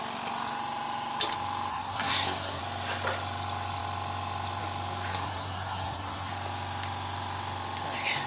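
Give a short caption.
Steady electric motor hum from a coal-fired stove's blower equipment.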